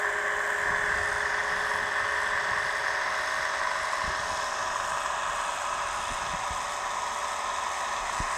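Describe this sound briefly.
APQS Turbo Bobbin Winder's electric motor running steadily, spinning a bobbin as thread winds onto it: an even whir with several steady tones.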